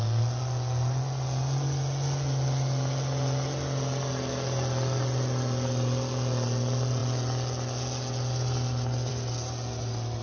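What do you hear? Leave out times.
Diesel engine of a pulling tractor running flat out under heavy load as it drags a weight-transfer sled, pouring black smoke.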